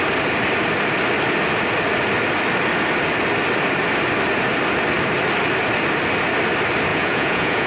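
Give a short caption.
A 500,000 BTU torch burning steadily: a loud, even rush of flame that holds without a break.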